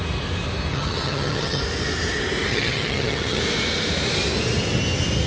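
Jet engines of small jets taxiing out onto the runway: a steady loud rush with a high turbine whine that slowly rises in pitch.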